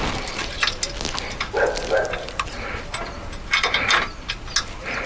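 Light metallic clicks and knocks, scattered and irregular, from hands handling and fitting parts of a motorcycle jack, with a small cluster of clicks about three and a half seconds in.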